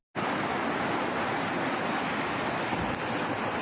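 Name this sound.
floodwater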